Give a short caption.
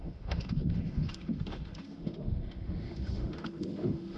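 Wind buffeting the microphone and water lapping around a small boat, with a faint steady hum underneath.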